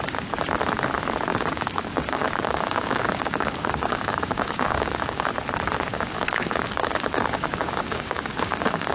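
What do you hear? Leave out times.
Heavy rain falling steadily, a dense clatter of countless drops hitting a surface.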